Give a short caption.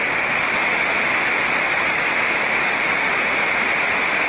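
Steady, loud rush of an underground stream flowing over rocks in a cave passage.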